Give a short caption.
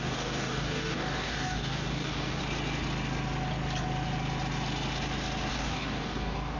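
Lucas Mill 618 swing-blade sawmill's 18 hp Vanguard V-twin engine running under load as its circular blade rips a board from a lodgepole pine log, with a dense hiss of cutting.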